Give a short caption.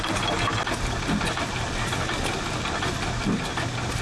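Antique single-cylinder hit-and-miss gas engine running, its heavy flywheels turning, with repeated sharp knocks from its firing strokes and ignitor and valve gear over a steady low rumble.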